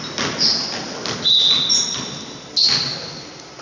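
Sneakers squeaking sharply on a hardwood gym floor several times, with a basketball bouncing and players' footfalls, all echoing in a large gym. The loudest squeak comes a little under one and a half seconds in.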